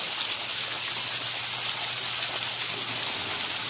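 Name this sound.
sump pump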